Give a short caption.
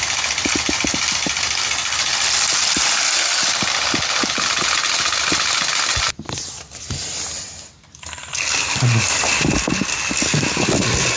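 Battery-powered Thomas & Friends toy engines running along plastic track.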